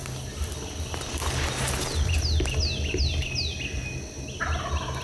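Dawn woodland ambience: a steady high insect trill, with a bird singing a run of about five quick down-slurred notes in the middle, followed by a held note.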